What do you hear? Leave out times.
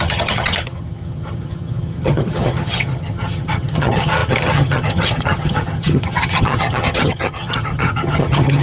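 Dog panting.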